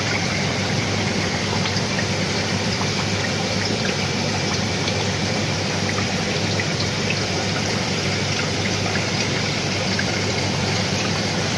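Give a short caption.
Saltwater aquarium's water circulation running: a steady flow and trickle of water over a constant low pump hum.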